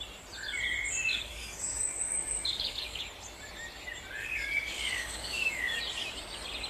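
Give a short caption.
Several wild songbirds singing and calling in the surrounding trees: a steady mix of short chirps and quick trills.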